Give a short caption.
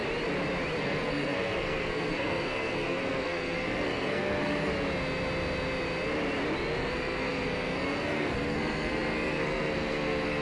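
Syma X5C quadcopter's four small electric motors and propellers whining steadily, heard up close from its onboard camera.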